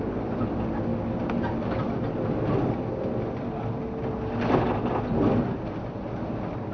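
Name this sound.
vehicle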